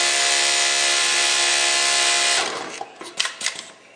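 Kingtex industrial cylinder-bed sewing machine running steadily as it stitches, then winding down to a stop about two and a half seconds in, followed by a few sharp clicks.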